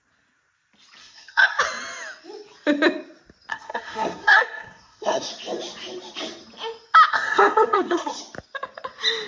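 Laughter and high squeals, with water splashing in a bathtub, starting about one and a half seconds in after a short quiet spell.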